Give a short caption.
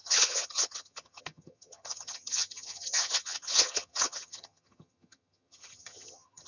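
Foil wrappers of Bowman Chrome baseball card packs being torn open and crinkled by hand.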